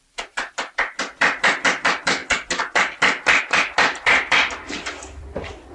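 Thin applause from a few people: sharp hand claps at about five a second, growing louder and then petering out.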